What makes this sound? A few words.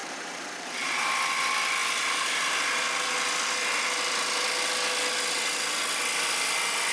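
scroll saw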